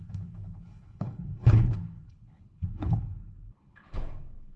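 Refrigerator door being opened and shut, with several knocks and clatters about a second apart as a bottle is taken from the shelves, over a low hum that stops a little before the end.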